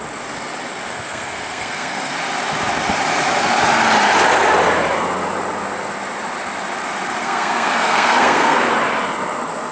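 Two road vehicles passing close by, each a swell of engine and tyre noise that rises and fades, the first about four seconds in and the second about eight seconds in.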